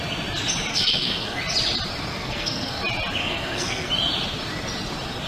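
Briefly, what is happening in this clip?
Songbirds chirping over a steady background hiss.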